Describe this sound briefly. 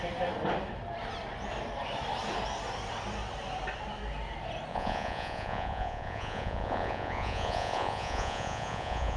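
Radio-controlled short course trucks racing on a dirt track: a steady mix of small motors and tyres on dirt.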